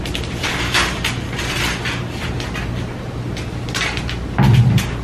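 Light metallic clicks and rattles of a black two-tier metal mesh basket organizer being handled and set in place, with a louder knock about four and a half seconds in.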